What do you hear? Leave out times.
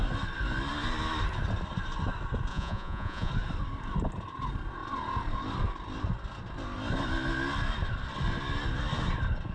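Two-stroke single-cylinder engine of a 1983 Yamaha IT 250 enduro bike being ridden hard on trail, its revs rising and falling over and over, with frequent knocks and rattles from the bike over rough ground.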